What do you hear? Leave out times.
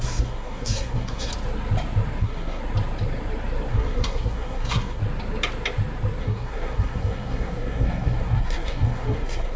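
Steady low drone of an idling engine with an even low pulse, and scattered sharp metallic clicks of a wrench and hand tools working on the front shock absorber's upper mounting nuts.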